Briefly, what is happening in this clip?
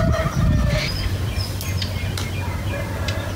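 Birds calling among bare trees.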